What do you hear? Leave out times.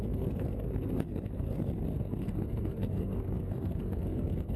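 Exhaust note of a 2010 Ford Taurus SHO's twin-turbo 3.5-litre V6 through a custom cat-back exhaust, heard at the tailpipe while driving.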